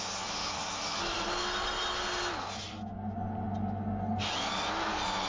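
Straight die grinder with an abrasive flap disc sanding the hardened steel of a forged helmet's chin: a steady grinding hiss over the motor's hum. The grinding breaks off for about a second and a half a little past the middle, then resumes.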